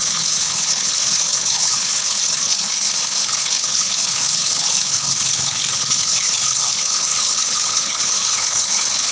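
Mitsubishi L300 four-cylinder diesel engine idling steadily with its valve cover off and the rocker arms exposed. It is running just after an overhaul, to check that oil reaches the rocker arms and valves.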